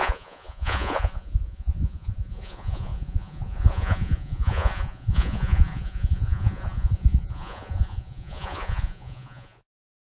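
Small wind-driven waves lapping and splashing against a reedy lakeshore, a splash every second or so, over a steady low rumble of wind on the microphone. The sound cuts off abruptly near the end.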